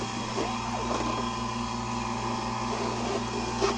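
Steady mechanical hum of a marine air-conditioning unit running in a yacht's engine room.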